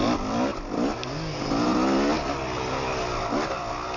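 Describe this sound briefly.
Yamaha YZ250 two-stroke dirt bike engine ridden hard on a trail, its pitch rising and falling continuously with the throttle, heard close up from the rider's camera.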